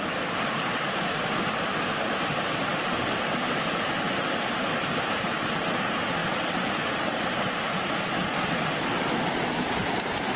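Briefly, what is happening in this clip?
Waterfall pouring over rocks: a steady rush of falling water.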